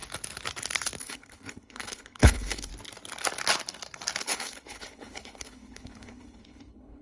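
The foil wrapper of a Japanese Pokémon VSTAR Universe booster pack crinkling and tearing as it is opened by hand, with one sharp knock about two and a half seconds in. The rustling dies down over the last second or two.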